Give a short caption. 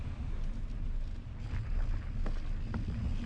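Wind buffeting the microphone of a mountain bike rider going fast down a trail, a steady low rumble, with tyre noise and a few sharp knocks and rattles of the bike over rough ground.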